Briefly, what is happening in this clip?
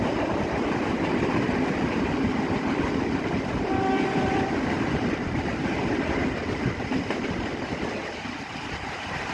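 Passenger train running at speed, heard from an open carriage doorway: a loud, steady rush of wheel, track and carriage noise.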